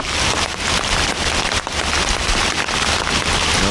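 Rain falling on a fabric umbrella held just overhead: a steady hiss of rain with drops striking the canopy as sharp, irregular ticks, several a second.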